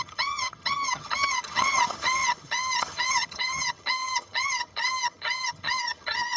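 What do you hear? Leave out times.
Rabbit distress predator call: a rising squeal.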